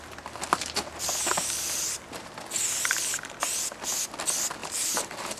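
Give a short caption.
Aerosol spray paint can with a fat cap spraying thick yellow paint in quick hissing strokes, one after another with short breaks, as the letters of a tag are written.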